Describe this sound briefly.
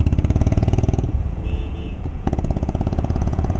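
Motorcycle engine running while being ridden, a fast steady pulsing.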